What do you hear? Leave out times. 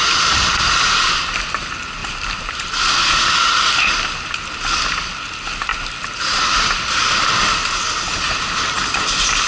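A wheelchair rolling along a paved promenade: a steady rumble and hum from its running gear, with a few sharp clicks as it goes over bumps and joints.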